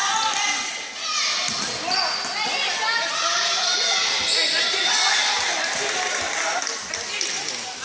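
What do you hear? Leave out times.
A basketball being dribbled and bouncing on an indoor gym floor, with repeated sharp bounces, over continuous spectators' voices and shouts in a large gym hall.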